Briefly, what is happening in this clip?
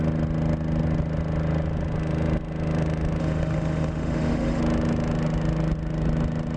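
Ship's engines running at a steady drone, a deep hum with a slight regular throb, heard from the open deck over the rush of wind and water.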